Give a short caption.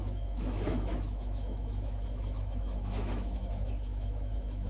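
Flour being sifted through a sieve over a bowl of batter: a few soft rubbing, shaking strokes, over a steady low hum.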